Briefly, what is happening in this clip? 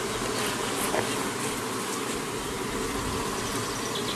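Honeybees buzzing steadily around an open hive and a comb frame covered in bees.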